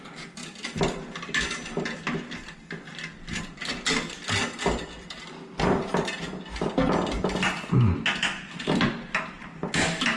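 Wire cutters snipping unused wires in a light fixture, among irregular clicks and knocks of tools and fixture parts being handled.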